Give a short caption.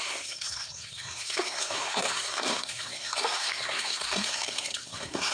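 Shallow river water splashing and trickling as people wade and handle a cast net in it, with many small irregular splashes.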